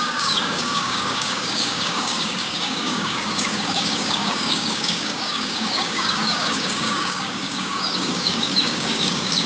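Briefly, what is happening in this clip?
A group of guinea pigs squeaking and chattering without pause, many short high squeaks overlapping.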